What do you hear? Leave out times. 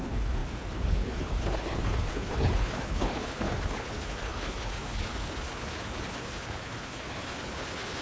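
Thunderstorm.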